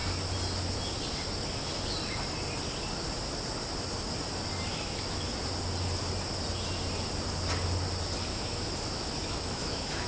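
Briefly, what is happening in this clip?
Outdoor ambience: a steady, high-pitched insect chorus droning without a break, with scattered short bird chirps and a low steady hum underneath.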